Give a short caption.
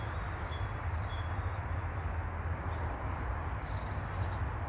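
Birds chirping and twittering in short, high bursts, with a steady low rumble underneath.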